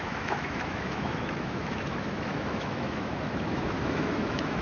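Wind on the microphone over small waves washing in shallow water at a seawall, a steady noise with a few faint ticks.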